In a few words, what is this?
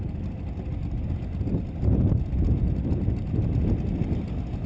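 outboard motor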